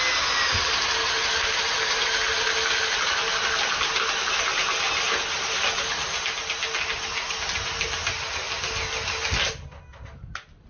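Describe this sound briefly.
Cordless drill boring a large hole in wood with a flat spade-type bit.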